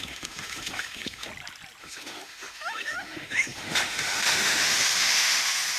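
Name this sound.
splash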